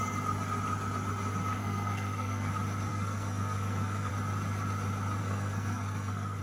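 Myford ML-7 lathe running under power feed while a tungsten-tipped boring tool bores out the inside of a metal hub. It gives a steady hum with a steady high whine above it, which cuts off suddenly near the end.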